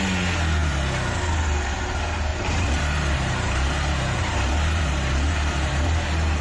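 Bajaj CT motorcycle's single-cylinder four-stroke engine running and being revved, its pitch rising and falling, freshly rebuilt with a new piston and rings after a rebore.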